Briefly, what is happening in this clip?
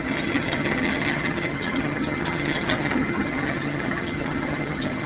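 Boat lift motor running with a steady hum as it lowers the boat on the lift, with scattered faint ticks.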